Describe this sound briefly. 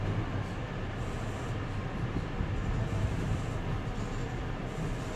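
Kobe City Subway Seishin-Yamate Line train running, heard from inside the carriage by the doors: a steady low rumble as it pulls out of a station and gathers speed.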